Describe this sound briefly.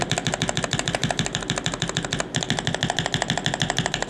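Linear mechanical keyboard switches with cream stems in nylon housings (JWK Black, Cherry Black, Aqua King) on a switch tester, pressed one after another and bottoming out with sharp clacks in small groups. The Cherry Black housing is meant to sound lower-pitched than the JWK Black and the Aqua King deepest.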